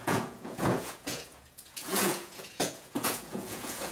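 A cardboard shipping box being handled and opened: a string of short knocks, scrapes and rustles as it is lifted, set down, and its plastic wrap and packing tape are pulled off.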